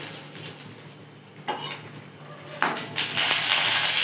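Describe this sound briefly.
Dried lentil nuggets (bori) sizzling in hot oil in a metal wok, stirred with a wet metal spatula, with a light scrape or tap of the spatula on the wok.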